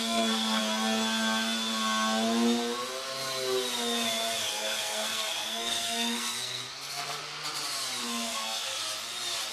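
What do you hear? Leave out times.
Electric angle grinder worked against a metal ammo box, its motor pitch sagging and recovering as it is pressed on.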